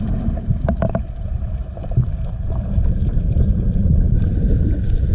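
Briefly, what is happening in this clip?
Underwater sound through a diver's camera housing: a low rush and gurgle of water with many scattered sharp clicks.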